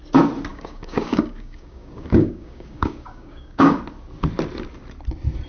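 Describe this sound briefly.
Sealed trading-card hobby boxes being handled and unwrapped: plastic shrink wrap crinkling and tearing in two longer stretches, with cardboard boxes knocking and tapping on the table many times in between.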